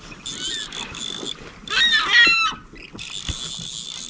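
Gulls calling overhead: a few short calls that rise and fall, about two seconds in. Before and after them comes a high, steady buzz lasting about a second each time.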